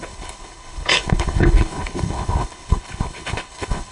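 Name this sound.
clicks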